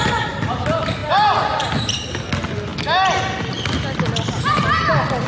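Youth basketball in play on a hardwood gym court: a ball bouncing, with short high squeaks about three times, one roughly every two seconds, amid players' and onlookers' voices in a large, echoing hall.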